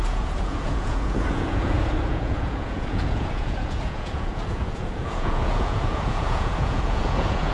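Steady low rumble of wind buffeting the microphone over general street noise, with no single distinct event.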